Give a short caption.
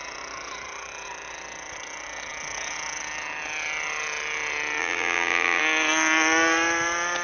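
Small .15-size nitro glow engine of a radio-controlled model airplane running at high throttle in flight, a high buzz that swells and fades as the plane makes three passes, its pitch dropping each time it goes by.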